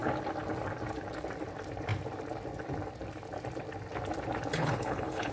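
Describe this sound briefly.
A pot of meat stock bubbling on the boil, a steady noise with a few faint clicks.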